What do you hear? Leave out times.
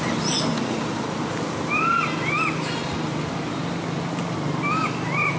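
Baby macaque crying.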